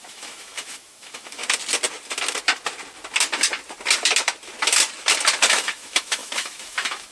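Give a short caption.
Thin metal chimney pipe clattering and knocking in irregular spells as it is fed through the hot tent's stove jack and fitted to the small wood stove, with the pipe scraping against the tent canvas.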